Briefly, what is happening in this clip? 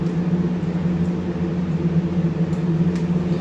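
Steady low mechanical hum from an appliance or fan in the room.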